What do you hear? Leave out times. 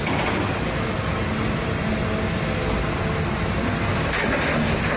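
Wheeled excavator's diesel engine running under load with its hydraulics working as it swings a full bucket.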